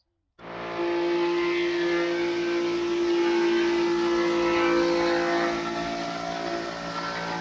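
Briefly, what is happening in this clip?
Chainsaw cutting into a wooden beam, its revs rising and falling several times before it cuts off suddenly.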